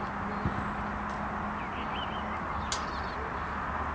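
Steady outdoor background noise with faint short bird chirps, and one sharp knock about three seconds in.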